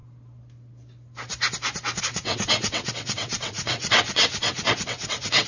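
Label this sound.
rubbing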